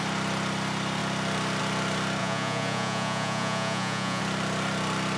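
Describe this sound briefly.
An engine running steadily at an even speed, with its pitch stepping to a new level a few times along the way, as from the machine handling logs with a grapple.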